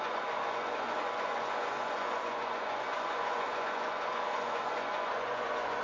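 Metal lathe running steadily in reverse with foam-backed abrasive paper held against the spinning bronze impeller, sanding the burrs off its thin blades: an even machine whir with the hiss of the sanding.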